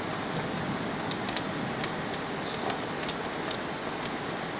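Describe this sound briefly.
Heavy rain pouring steadily onto the street.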